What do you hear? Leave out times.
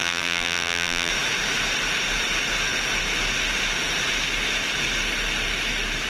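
Steady rush of airflow past a camera mounted on a glider's wing in flight.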